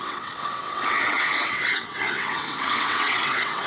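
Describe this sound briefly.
Yamaha YZ125 two-stroke dirt bike engine heard on board, its revs rising and falling as it is ridden around a motocross track.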